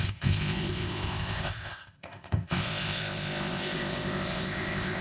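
Milwaukee M18 Fuel impact driver hammering a 3/8 inch, 5 inch long lag bolt into a wooden stud. A few short stutters come first, then a steady hammering run of about a second, a pause of about a second, and a second, longer hammering run as the bolt is driven home.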